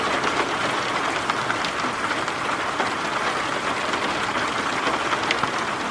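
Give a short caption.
Steady, low rain from a background rain-sound track, with scattered faint ticks of single drops.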